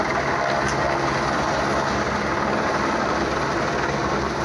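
Helicopter flying overhead at a distance, its rotor and turbine making a steady drone.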